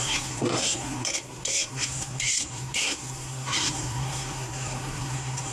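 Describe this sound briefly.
Metal spoon scraping and clinking against a wok as it stirs shrimp paste frying in oil with onion, garlic, ginger and chilies, over a steady light sizzle.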